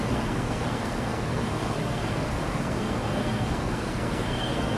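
Steady, even background noise with a faint low hum, and a faint high beep repeating about every one and a half seconds.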